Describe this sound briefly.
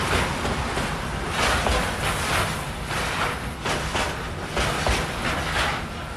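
Train 15D-114 running into the station.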